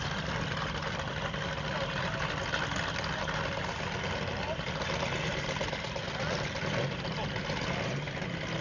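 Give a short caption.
Hobby stock race cars' engines idling and running slowly under a caution, a steady low engine drone with small shifts in pitch as cars move.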